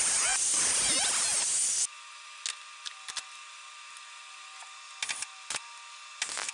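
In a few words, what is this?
angle grinder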